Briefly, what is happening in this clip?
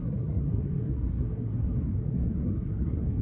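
Steady low rumble of an Airbus A330 airliner heard from inside the cabin, unchanging throughout.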